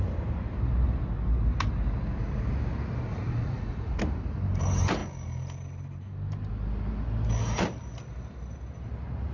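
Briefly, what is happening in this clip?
Stanley FatMax V20 cordless 16-gauge nail gun firing nails into feather-edge fence boards.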